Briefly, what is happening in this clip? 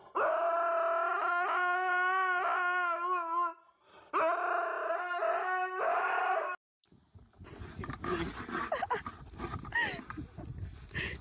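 A husky howling: three long howls, the first falling in pitch.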